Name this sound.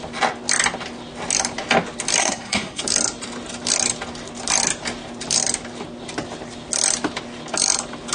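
ratchet wrench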